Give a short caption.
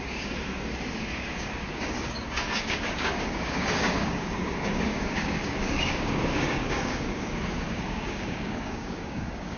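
Heavy Scania lowbed trailer trucks hauling tracked earthmoving machines passing on the road, diesel engines rumbling and trailers rattling.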